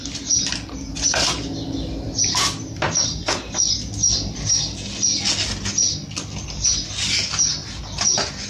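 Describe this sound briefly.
Sandpaper being handled and clamped onto the orbital sander's pad: paper rustling and sharp plastic and metal clicks.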